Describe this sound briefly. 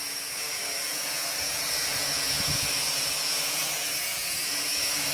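Dromida Ominus micro quadcopter's four motors and propellers whining steadily in flight.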